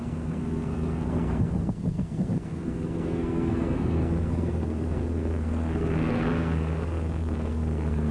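City bus engine running steadily as the bus drives along a highway, a low even hum with a steady drone over it.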